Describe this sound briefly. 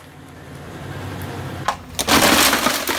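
A Samsung flat-screen TV cracking and crunching under the front tyre of a Chevrolet Silverado 2500 HD pickup, in several bursts of snapping plastic and breaking panel.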